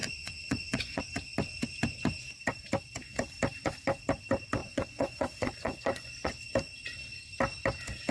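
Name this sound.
knife chopping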